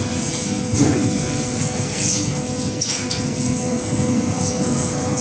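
3D fence wire mesh production line running: a steady machine hum with a constant tone, and several brief hisses over it.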